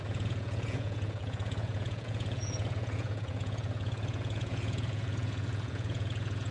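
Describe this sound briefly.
John Deere 5050D tractor's three-cylinder diesel engine restarting after a stall.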